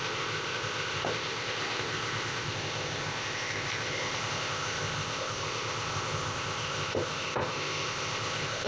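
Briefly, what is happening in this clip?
Light knocks and taps on a wooden cat tree's hunting platform, about a dozen at irregular intervals, as toy mice are put into its holes and a cat paws at them. Under them runs a steady low electrical hum.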